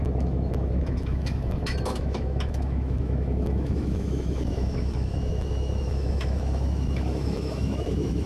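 Boat engine running steadily with a low drone. A thin high whine comes in about four seconds in and holds.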